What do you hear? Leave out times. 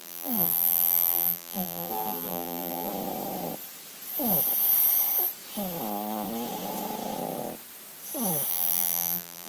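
Small dog snoring in deep sleep.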